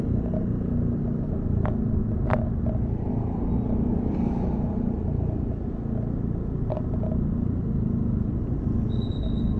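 Steady low rumble of a ride through street traffic among motor scooters and cars, engine and road noise together. A few short clicks come about two seconds in and again near seven seconds.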